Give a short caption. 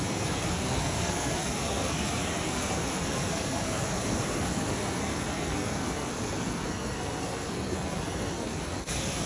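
Waterfalls and a rocky mountain stream's rapids rushing in a steady, even wash of water noise.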